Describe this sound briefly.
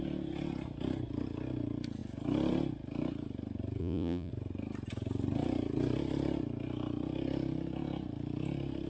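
Enduro dirt bike engine running under throttle on a trail ride.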